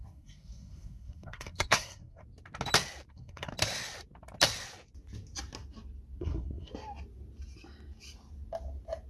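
Wooden parts being handled: several short knocks and scrapes, the loudest about two, three, four and four and a half seconds in, over a steady low hum.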